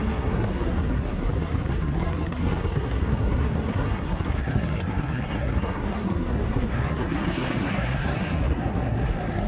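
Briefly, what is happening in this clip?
Go-kart engine running hard as heard from on board, its pitch rising and falling with the revs through the corners, over a steady rush of wind and road noise.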